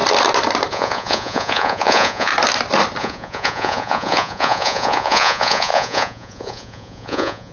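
Foil-lined paper snack packet of crispy coconut curls crinkling and rustling as it is opened and handled, dying away about six seconds in.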